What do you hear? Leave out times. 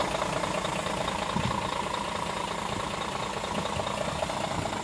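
Scania R450 tractor unit's 13-litre inline-six diesel idling steadily, with a few brief louder bumps over it.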